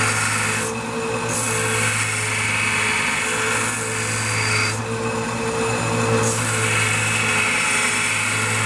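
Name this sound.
belt grinder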